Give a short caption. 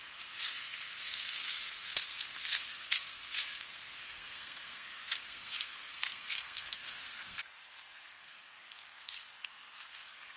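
Steady hiss with frequent sharp crackles and snaps.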